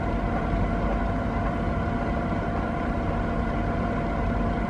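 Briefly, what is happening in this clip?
Steady machine hum: a low rumble with a few held tones over it.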